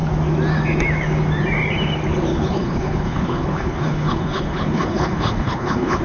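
Birds by a pond: a few short chirping calls about half a second in, then a fast, even run of short calls or clicks, about four or five a second, over a steady low hum.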